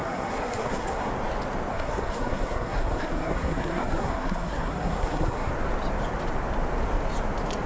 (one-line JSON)
{"title": "Partenen, Partenen, Österreich - Stausee kops", "date": "2019-06-03 11:22:00", "description": "Aussenaufnahme; Schritte durch Schneematsch; Rauschen des Stausees.", "latitude": "46.97", "longitude": "10.11", "altitude": "1813", "timezone": "Europe/Vienna"}